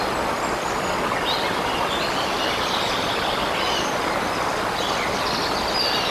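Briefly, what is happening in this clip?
Woodland ambience: small songbirds chirping and calling on and off in the surrounding trees over a steady rushing background.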